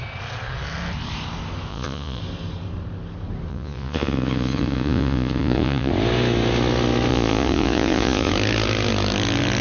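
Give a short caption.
Dirt bike engine running at speed.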